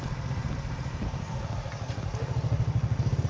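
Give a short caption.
Motorcycle engine running while riding, a steady low drone that swells and dips a little.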